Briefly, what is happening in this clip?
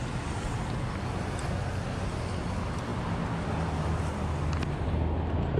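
Road traffic: car and truck engines running and passing on a multi-lane road, heard from a moving electric scooter. A steady noise throughout.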